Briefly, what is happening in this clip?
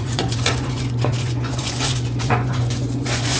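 A plastic spoon stirring thick meat sauce in a metal pot, with irregular scrapes and soft clicks against the pot, over a steady low hum.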